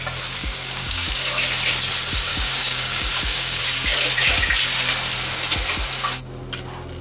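Butter sizzling as it melts in a hot nonstick frying pan while being pushed around with a plastic utensil; the steady sizzle cuts off abruptly about six seconds in.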